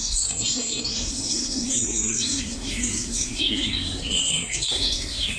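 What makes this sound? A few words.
birds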